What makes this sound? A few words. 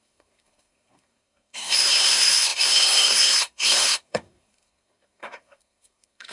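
drill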